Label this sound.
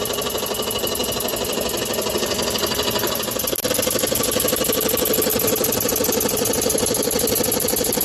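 model steam engine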